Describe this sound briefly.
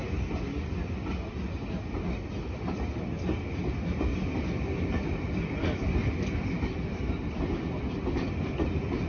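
A rake of BR Mark 1 passenger coaches rolling slowly past, with a steady rumble and the wheels clicking over rail joints.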